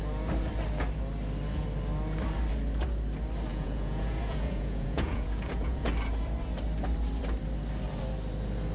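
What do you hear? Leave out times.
New Holland Kobelco E50.2 mini excavator's diesel engine and hydraulics working steadily, the pitch rising and falling as the boom and bucket move, with a few knocks as the bucket works the mud and turf.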